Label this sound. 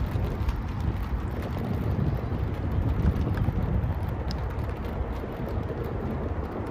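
wind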